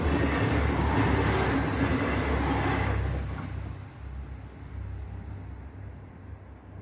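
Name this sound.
train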